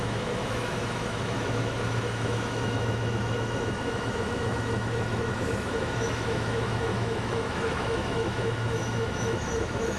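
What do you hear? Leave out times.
Fukui Railway 770-series tram running, heard from inside the car: a steady low hum and rumble of the running gear.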